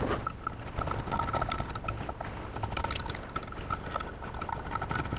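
Screwdriver working the screws of a Rochester four-jet carburetor's secondary venturi cluster: a run of light, irregular metallic clicks and small taps.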